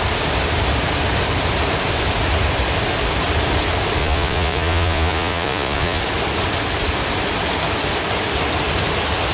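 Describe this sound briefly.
Steady rain falling hard during a thunderstorm, an even hiss of rain on roofs and pavement.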